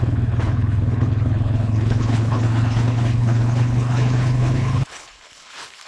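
Four-wheeler (ATV) engine running at a steady, even speed, cutting in just after the start and cutting off suddenly about four and a half seconds in.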